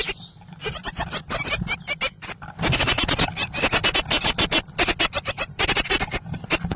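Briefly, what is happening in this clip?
Great tit nestlings in the nest box giving a rapid, rasping begging chorus.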